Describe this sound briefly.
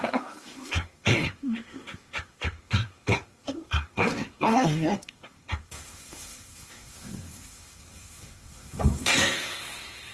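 Small dog barking in a fast run of short barks, followed later by a single thump.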